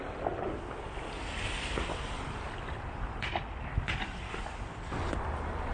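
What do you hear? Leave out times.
A fireworks display.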